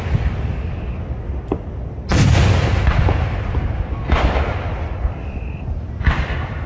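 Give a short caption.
Aerial fireworks shells bursting.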